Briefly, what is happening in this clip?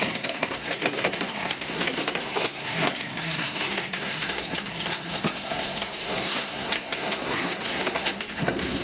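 A garbage truck's packing mechanism crushing a washing machine.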